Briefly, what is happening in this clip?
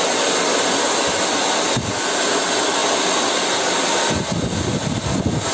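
Handheld hair dryer running steadily, a loud continuous rush of air and motor noise as it is worked over the hair with a round brush. A few brief low rumbles break in now and then.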